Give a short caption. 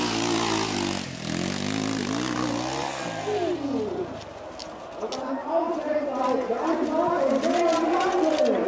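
Dirt bike engines revving hard on a steep hill climb, the pitch repeatedly rising and falling with the throttle.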